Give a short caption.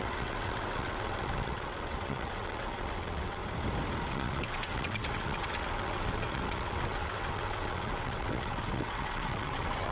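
1964 Massey Ferguson 35X's 2.5-litre three-cylinder diesel engine running steadily under load as the tractor pulls a two-furrow mounted plough through the soil.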